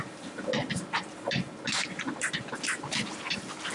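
Pen strokes on an interactive whiteboard's surface as words are written: a string of short, irregular scratching squeaks.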